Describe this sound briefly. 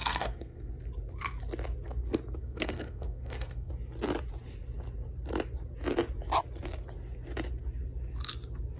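Close-up crunching and chewing of a mouthful of Takis Guacamole rolled corn tortilla chips and Takis popcorn.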